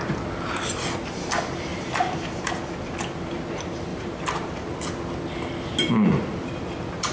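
A metal fork clicking and scraping against a ceramic plate in scattered small taps while food is picked up. Near the end there is one short, low vocal sound that falls in pitch, the loudest thing heard.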